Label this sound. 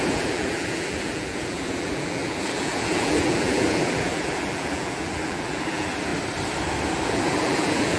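ocean waves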